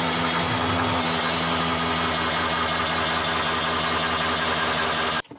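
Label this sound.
electric drill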